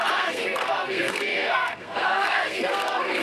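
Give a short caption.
A large crowd of demonstrators chanting a slogan together in Portuguese. It is loud and continuous, with many voices overlapping and short dips between the repeated phrases.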